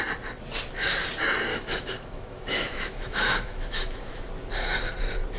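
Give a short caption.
A person breathing heavily in short, uneven breaths, over a faint steady low hum.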